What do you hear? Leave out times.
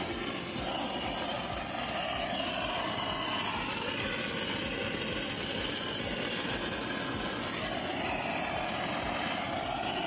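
Butane blowtorch on a gas canister running with a steady rushing hiss, its flame playing over pine panelling to scorch the wood before varnishing.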